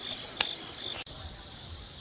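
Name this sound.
insects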